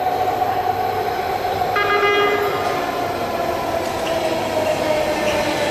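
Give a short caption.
BART train entering the subway station and slowing, its running noise carrying a high whine that slowly drops in pitch as it brakes.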